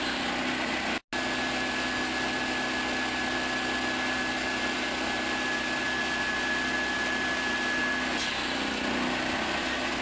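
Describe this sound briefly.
Tilting-table firewood saw with a 700 mm circular blade, driven by a 13 hp petrol engine, running steadily with a high blade whine.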